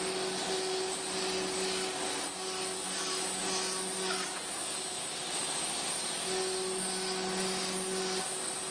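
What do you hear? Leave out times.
CNC router spindle running and cutting a wooden board, a steady whine with cutting noise.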